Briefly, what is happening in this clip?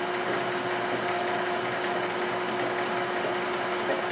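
Metal lathe running steadily with a steady whine, its spindle turning a Tecumseh crankshaft during a very light final finishing cut that takes off only about a thousandth and a half.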